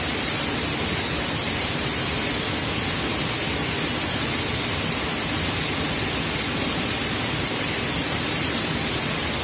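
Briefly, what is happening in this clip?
Steady, unbroken rush of a narrow waterfall falling down a rock face and splashing into a pool.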